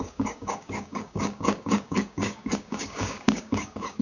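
Fingertips rubbing briskly back and forth over paper pasted onto a wooden printing block: a rhythmic dry scrubbing of about four strokes a second.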